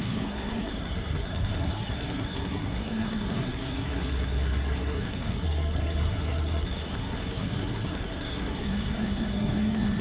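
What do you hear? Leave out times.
Scania K270UB city bus's five-cylinder diesel engine heard from inside the bus, running steadily with a heavy beat that sounds like a Lanz Bulldog.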